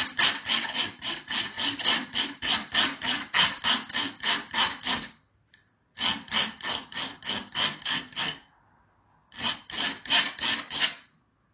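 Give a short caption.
Hand file rasping back and forth across the cut end of a metal nail, filing it down to length. Quick, even strokes come in four runs with short pauses between, the longest run first.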